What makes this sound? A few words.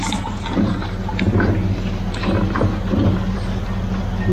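cow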